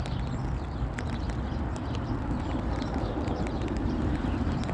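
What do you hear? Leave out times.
Horse grazing, tearing off grass and chewing it, heard as a run of irregular crisp clicks and crunches over a low steady rumble.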